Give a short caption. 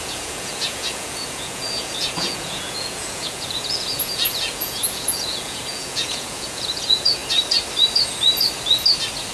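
Pond-side ambience: birds chirping in short, repeated high calls over a steady outdoor hush.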